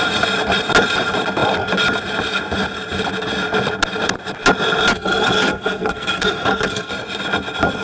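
A steady engine hum with irregular knocks and clacks, about one or two a second, as a sewer inspection camera and its push cable are fed along a drain pipe.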